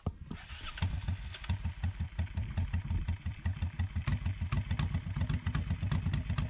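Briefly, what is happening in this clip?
Motorcycle engine.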